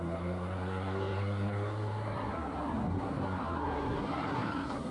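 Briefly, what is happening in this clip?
Distant engine hum with a steady low drone that swells and fades.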